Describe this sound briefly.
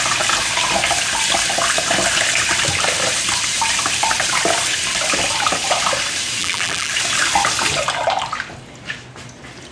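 Kitchen faucet running onto a lobster tail held under the stream, splashing into a bowl in a stainless steel sink while hands rub the shell clean.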